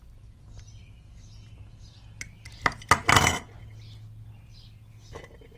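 A utility knife and a heavy welding cable handled on a wooden workbench while the cable's rubber insulation is stripped: a sharp click a little under two and a half seconds in, then a loud, brief clatter, and a smaller knock near the end.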